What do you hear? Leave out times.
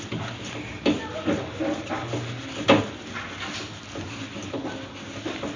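A few faint clicks and knocks over low background noise.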